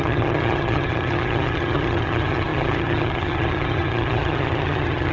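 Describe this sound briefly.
A loud, steady electrical buzz made of many fixed tones, typical of the audio channel of an analog FPV video link on a micro quadcopter.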